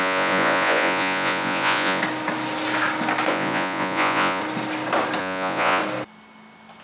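Canon imageCLASS MF113W laser printer running with a steady hum as a freshly printed page is handled, with sharp paper crackles and rustles over it. The sound cuts off suddenly about six seconds in.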